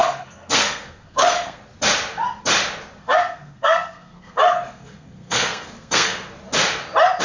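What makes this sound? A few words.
dog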